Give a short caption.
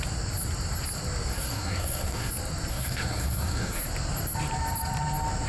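A cricket chirping steadily at night.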